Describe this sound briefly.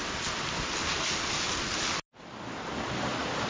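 Footsteps on a trail strewn with dry leaves, a few crisp steps.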